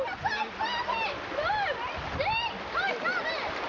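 Several children shouting and calling excitedly over one another, short overlapping cries, over the steady rush of a shallow river running over stones.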